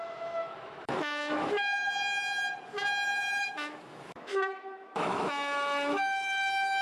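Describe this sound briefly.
British Rail Class 37 diesel locomotives sounding their two-tone air horns: a long series of separate blasts, high and low notes in turn, across several passing trains.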